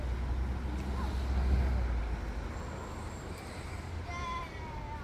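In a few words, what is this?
traffic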